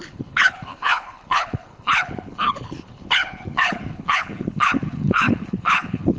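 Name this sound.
dog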